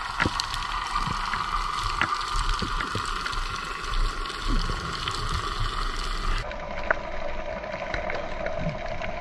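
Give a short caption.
Underwater ambience: a steady hum over a low rumble, with many scattered faint clicks and crackles.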